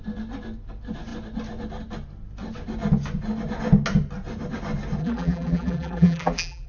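Japanese pull saw flush-cutting protruding walnut filler pieces level with the pallet-wood frame, in repeated back-and-forth strokes. A short sharp sound comes near the end, where the strokes stop.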